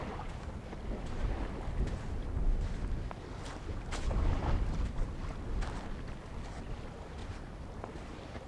the city, the country & me: october 3, 2010
Germany, 3 October 2010